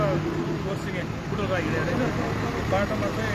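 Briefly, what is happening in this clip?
Voices talking over the steady hum of a large road vehicle's engine running close by.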